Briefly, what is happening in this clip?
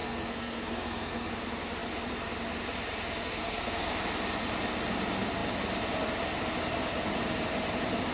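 Log band sawmill running steadily with its blade cutting a sonokeling (Indonesian rosewood) log: a constant mechanical whir with a hiss over it.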